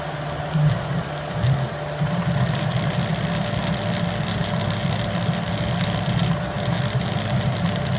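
Home-built Prusa Mendel v2 3D printer printing PLA, its stepper motors buzzing and whirring in a fast, uneven pattern as the print head moves. About two seconds in, the sound becomes busier, with rapid ticks.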